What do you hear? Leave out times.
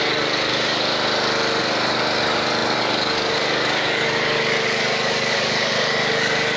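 Pressure washer running a foam cannon, a steady machine hum with a hiss of spray.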